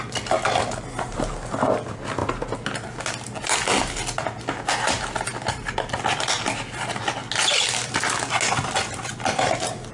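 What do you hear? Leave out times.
Baseball trading-card packs being opened and the cards handled: irregular crinkling and rustling of pack wrappers with short snaps of card stock, a few louder ones now and then.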